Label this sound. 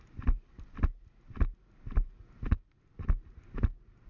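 horse hooves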